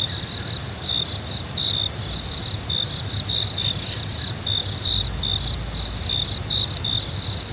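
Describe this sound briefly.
Crickets chirping.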